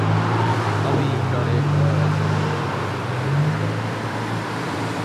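Road traffic: a motor vehicle engine running, its pitch rising twice, over faint distant voices.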